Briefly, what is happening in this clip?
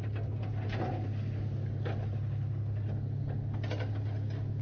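A fishing boat's machinery running with a steady low drone, under frequent irregular clicks and clatter of Tanner crab shells and legs knocking together and against the stainless-steel sorting table as the crabs are handled and gauged.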